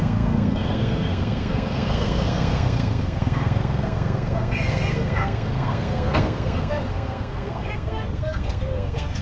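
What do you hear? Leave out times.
Motor vehicles running at idle under steady street traffic noise.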